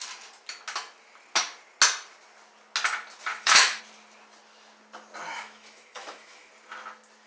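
Metal tools and hardware being handled: a series of sharp clinks and knocks, the loudest about one and a half and three and a half seconds in.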